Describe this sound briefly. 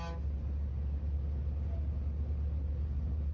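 Bus engine and road noise rumbling steadily in the cab.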